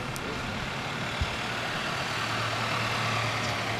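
Minivan engine running as the van pulls up, a steady low hum that grows louder in the second half. A single short thump about one and a half seconds in.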